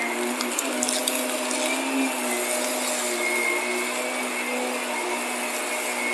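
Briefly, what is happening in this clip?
Shark upright vacuum cleaner running steadily with a whining motor hum as it is pushed over a carpet mat, picking up fine dirt.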